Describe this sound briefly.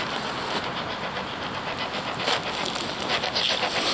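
Spirit box (ghost box) radio sweeping through stations: a steady hiss of static broken by rapid faint ticks.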